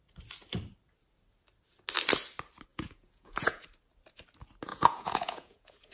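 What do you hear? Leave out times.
Glossy slime worked by hand, squeezed, stretched and pressed, giving irregular sticky clicks, pops and tearing sounds in clusters.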